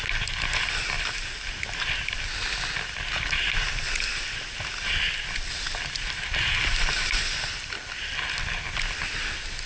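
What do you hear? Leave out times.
Skis sliding through deep powder snow, a swishing hiss that swells and fades turn by turn, with scattered sharp clicks and a low rumble underneath.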